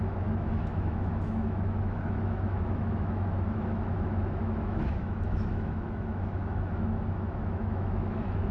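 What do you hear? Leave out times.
Inside a double-decker bus on the move: a steady low engine hum over road noise, with a few short knocks from the body here and there.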